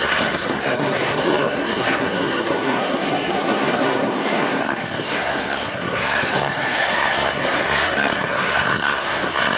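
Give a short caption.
Align T-Rex 600 Nitro radio-controlled helicopter in flight: its nitro engine and rotor blades run continuously, with the pitch swinging up and down again and again as it flies 3D aerobatics.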